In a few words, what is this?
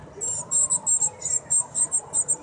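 cardinal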